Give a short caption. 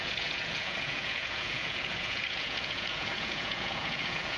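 Wood-Mizer LT50 band sawmill and edging equipment running with a steady, unbroken mechanical din.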